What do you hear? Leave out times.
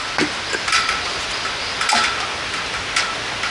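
Sharp clicks and knocks of a plastic cup and a cooking-oil bottle being handled and uncapped on a slatted wooden table.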